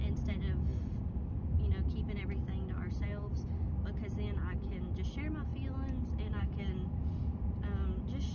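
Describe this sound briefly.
A woman talking over the steady low rumble of road and engine noise inside a moving vehicle's cabin.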